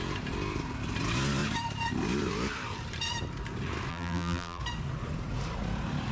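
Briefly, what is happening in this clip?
Off-road dirt bike engines racing, revving up and down repeatedly as the bikes accelerate and back off.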